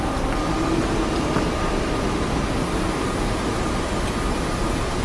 cologne, main station, train arriving
recorded june 6, 2008. - project: "hasenbrot - a private sound diary"
Cologne, Germany